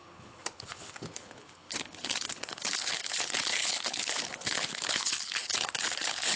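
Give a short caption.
Foil wrappers of 2014 Panini Select football card packs crinkling as they are handled and opened.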